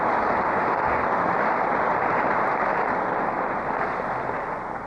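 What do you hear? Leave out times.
Audience applause from many hands, starting at once, holding steady.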